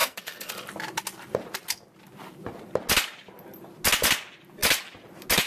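AR-style semi-automatic rifle fired in a string of sharp shots. There is one shot about half a second in, then after a pause a run of quick shots, several coming in close pairs, over the last three seconds.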